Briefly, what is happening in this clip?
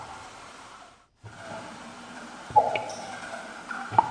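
Sparse sound-collage soundtrack.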